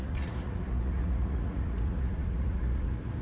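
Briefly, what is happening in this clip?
A steel ladle stirring and pouring thin coconut-masala curry gravy back into a clay pot.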